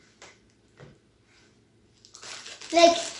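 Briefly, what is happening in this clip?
A small plastic bag of candy decorations crinkling on and off as it is handled, between three short bursts of a child's voice.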